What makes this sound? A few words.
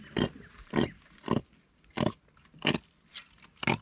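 fish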